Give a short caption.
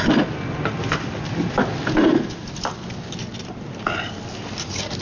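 Café clatter: crockery and cutlery clinking a few times.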